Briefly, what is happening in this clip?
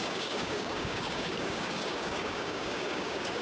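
Steady outdoor rushing noise.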